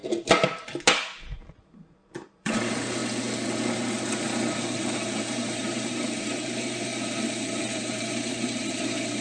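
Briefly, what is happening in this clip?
A few clicks and knocks as the food processor's lid is fitted and locked.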